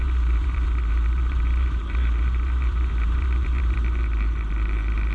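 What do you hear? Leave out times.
Cessna 172M's four-cylinder Lycoming engine and propeller heard from inside the cockpit. The engine runs steadily at raised power while the aircraft stands still, as in a pre-takeoff run-up, with a deep drone.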